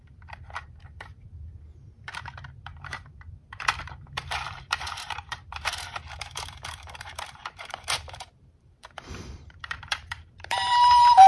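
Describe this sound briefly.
Small clicks and taps of a diecast toy ambulance being handled and turned over in the fingers.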